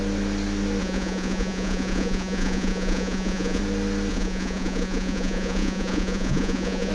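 Steady electrical mains hum, a low drone with several even overtones that does not change. A single short click comes at the very end.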